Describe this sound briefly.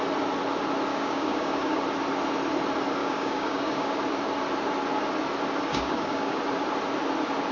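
Steady machine hum with a constant tone from the powered-up Adept Cobra 600 SCARA robot workcell as the arm moves toward its ready position after calibration.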